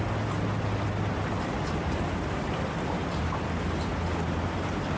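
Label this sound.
rain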